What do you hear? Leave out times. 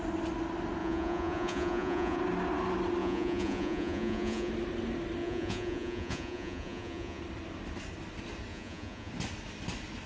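PKP Intercity electric locomotive hauling passenger coaches past the platform.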